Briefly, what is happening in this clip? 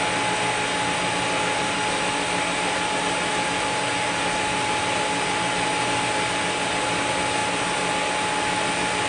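TIG welding arc on stainless steel sanitary tubing, fed by a Miller Dynasty 350 at a set, unpulsed current: a steady, even hiss with a thin constant tone over it.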